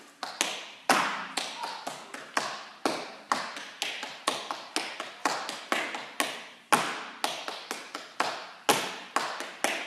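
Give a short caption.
A dancer's shoes striking a hard studio floor, working through dance footwork at slow practice pace.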